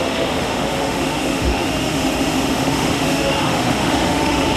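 Steady drone of workshop machinery: an air compressor and water-pumping machines running continuously, a constant hum under an even noise.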